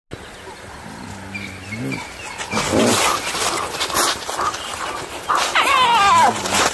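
African wild dogs calling with high-pitched yelps and twitters while the pack mobs a spotted hyena. A string of falling yelps starts about five and a half seconds in, and louder arching calls come near the end.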